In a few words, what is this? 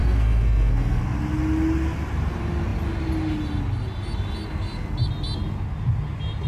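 construction machinery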